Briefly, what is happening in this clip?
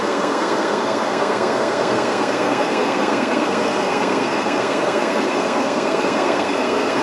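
Metal-turning lathe running steadily, its gears and motor giving an even mechanical hum of many steady tones while a pin is turned.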